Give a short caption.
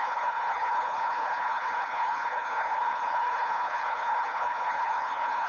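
A steady mechanical whir with a constant high whine, even in level, with no speech over it.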